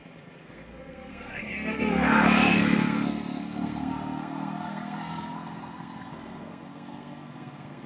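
A motor vehicle passing on the road: its engine grows louder from about half a second in, is loudest around two and a half seconds in, then fades away slowly.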